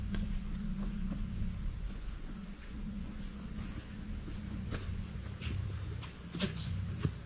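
Insects calling in a steady, unbroken high-pitched chorus.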